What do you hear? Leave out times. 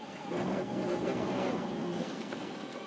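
Large Volvo excavator breaking rock with a hydraulic ripper attachment: the engine runs under load and the attachment makes a fast mechanical rattle.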